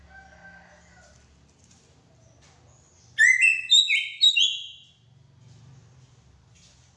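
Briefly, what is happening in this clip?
Greater racket-tailed drongo singing loud, clear whistled phrases in bursts.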